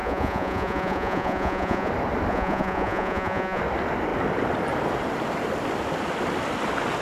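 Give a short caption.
Fast river water rushing over rocks, loud and steady.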